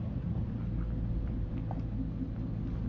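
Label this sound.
boat engine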